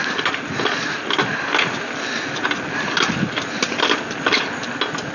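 Small wheels rolling over a paved street: a steady low rumble with irregular clicks and rattles.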